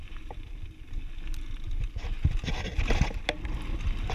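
Mountain bike rolling fast down a loose gravel trail: a steady low rumble of tyres on stones and air over the camera microphone. From about two seconds in, sharp clicks and knocks come thick and fast as the bike clatters over rough ground.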